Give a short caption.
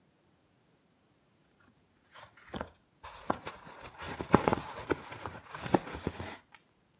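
Wooden chess pieces handled close to the microphone.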